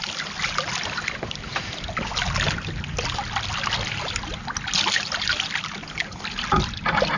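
Wind rumbling on the microphone over water lapping against a rocky riverbank, with light scuffs and clicks, and one sharp knock about six and a half seconds in.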